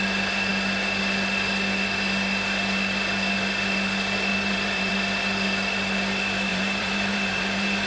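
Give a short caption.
Milling machine spindle running steadily, a constant hum with a high whine, as a small sharp cutter is fed slowly into the metal plug of a headphone cable.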